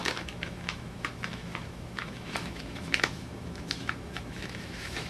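Paper sticker sheets being handled and sorted, making scattered crinkles and sharp little clicks, with two louder snaps close together about three seconds in. A faint steady low hum runs underneath.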